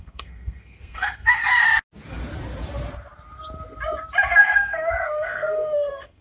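A rooster crowing: a short call about one and a half seconds in, then a longer crow in the middle that sinks slightly in pitch at its end. A short burst of hiss comes between the two.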